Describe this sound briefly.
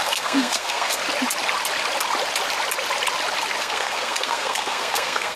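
A shallow rocky stream running steadily, with frequent sharp smacking clicks of chewing and a couple of brief low murmurs.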